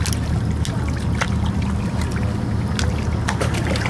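Boat engine running with a steady low hum, with water lapping and a few small, sharp splashes over it.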